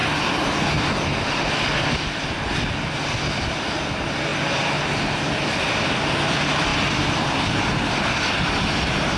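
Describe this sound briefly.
Airbus A320-family airliner's twin jet engines running steadily at ground idle during pushback: a constant whine over a low rumble.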